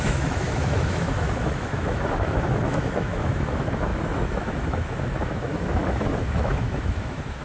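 Steady rumble of a car moving slowly, with wind buffeting the microphone.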